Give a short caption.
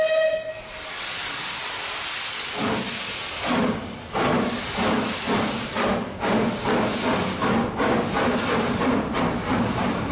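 Steam locomotive starting away: two blasts on its whistle, the first already sounding as the clip begins. A steady hiss of steam follows.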